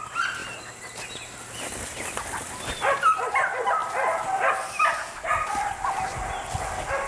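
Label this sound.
dog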